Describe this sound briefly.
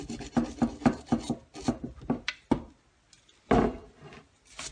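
Small hand wire brush scrubbing back and forth in quick rasping strokes into the cracks of an old plastic steering wheel hub, cleaning them out before they are filled with epoxy, with short pauses between runs of strokes.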